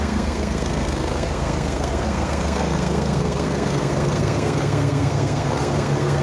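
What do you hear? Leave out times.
Helicopter running close by.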